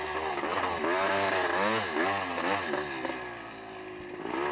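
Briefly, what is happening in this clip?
Off-road vehicle engine revving up and down over and over while riding.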